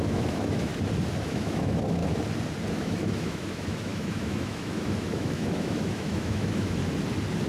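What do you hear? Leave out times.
Rolling thunder from a thunderstorm, rumbling continuously.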